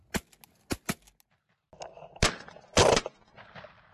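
Shotgun fired at crows overhead: a series of sharp reports, the two loudest about half a second apart about two and a half seconds in, following three lighter cracks a second or so earlier.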